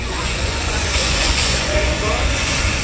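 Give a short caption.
Small steam locomotive standing still, letting off a steady hiss of steam, with faint voices in the background.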